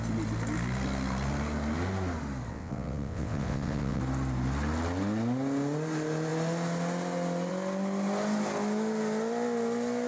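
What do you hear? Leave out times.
Sporting trials car engine climbing a muddy wooded hill.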